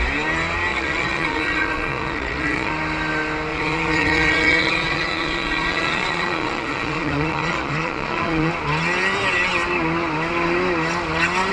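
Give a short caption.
Kawasaki JS550 stand-up jet ski's two-stroke engine running at speed, revving up and down again and again.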